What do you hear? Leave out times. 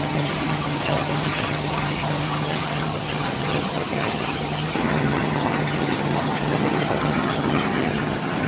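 Bathtub tap running full, water gushing steadily into a filling tub.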